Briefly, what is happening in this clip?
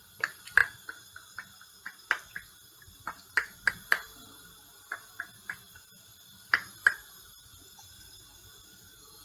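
Cooking oil poured in a thin stream from a bottle over raw sliced onions in a pan.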